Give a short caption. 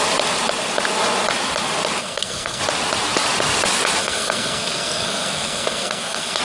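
Steel multitool tapping and pressing against a birch-bark cylinder and its wooden bottom.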